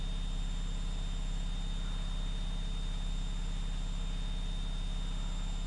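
Washing machine running in the background: a steady, unchanging low hum, with a faint high whine above it.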